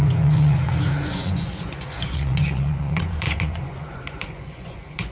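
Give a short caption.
Precision screwdriver clicking and scratching against the tiny internal screws of an opened iPhone SE 3 as they are backed out, an irregular scatter of small sharp clicks.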